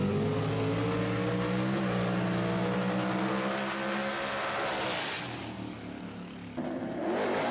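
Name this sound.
race car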